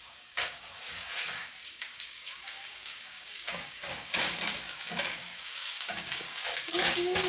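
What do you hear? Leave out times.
Corn tortillas frying in hot pork lard in a frying pan, sizzling and crackling steadily. Metal tongs click and scrape against the pan as the tortillas are turned and lifted.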